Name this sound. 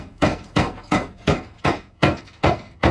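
hammer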